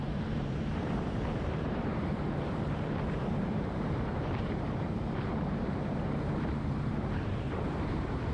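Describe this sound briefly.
Jetski engine running at a steady cruising speed, heard from aboard, with wind buffeting the microphone and water rushing past the hull.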